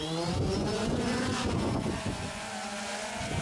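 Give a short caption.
DJI Phantom quadcopter's motors and propellers whining as they spin up and lift it off.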